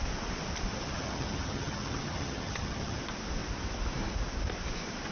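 Steady wind rumble on the microphone during walking, with four sharp clicks of trekking pole tips striking rock.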